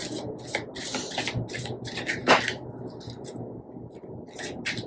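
Deck of cards being shuffled and handled by hand: a run of quick, irregular papery flicks, thinning out about three seconds in, with a few more near the end.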